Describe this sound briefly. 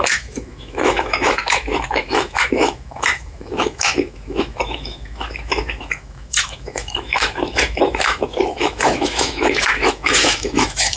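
Close-miked chewing and biting of food, a dense run of wet clicks and crunches.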